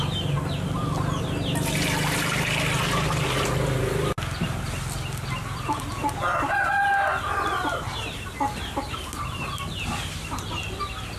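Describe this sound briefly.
Chickens clucking.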